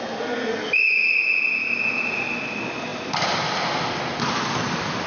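Referee's whistle blown in one long steady blast of about two seconds, starting about half a second in. A sharp knock follows soon after, with general court noise.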